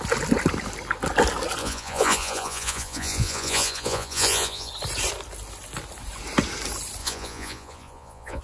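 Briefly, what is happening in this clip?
Water splashing and sloshing in irregular bursts as a hooked mirror carp thrashes at the surface close to the bank while being played.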